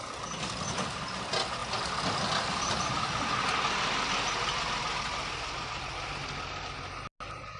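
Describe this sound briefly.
Narrow-gauge diesel train passing close by: a low pulsing engine rumble.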